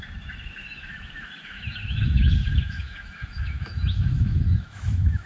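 Small birds chirping and trilling in the background. From about one and a half seconds in, an irregular low rumble on the microphone grows louder than the birdsong.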